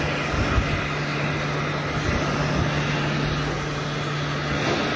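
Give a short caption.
Cast-iron World Dryer RA5-Q push-button hand dryer running: a steady motor hum under the rush of hot air from the nozzle.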